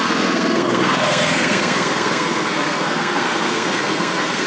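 A passing motor vehicle: its engine swells to its loudest about a second in, then fades into a steady background hiss.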